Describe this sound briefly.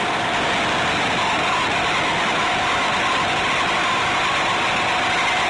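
Small two-stroke engine of a motorized bicycle running loud and steady at cruising revs under way, its pitch wavering slightly as the throttle changes.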